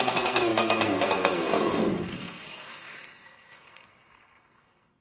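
Husqvarna 266 XP two-stroke chainsaw with its stock muffler running loudly, then, about one and a half seconds in, its pitch sags and the engine winds down and dies as it runs out of fuel.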